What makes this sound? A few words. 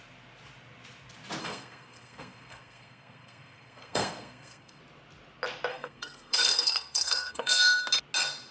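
drink cans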